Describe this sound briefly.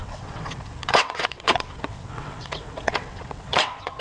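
Nerf foam blasters firing.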